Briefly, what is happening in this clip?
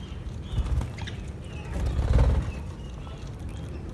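Aviary of budgerigars: soft chirping and chatter, broken by several short, louder rustling bursts such as wing flutters.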